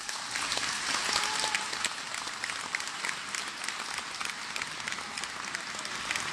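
Large concert-hall audience applauding: dense clapping that starts suddenly and keeps on steadily, greeting the end of the performance.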